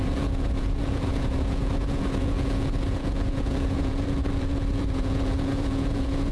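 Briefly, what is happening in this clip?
Bass boat's outboard motor running at speed, a steady engine note over a loud rushing of wind and water.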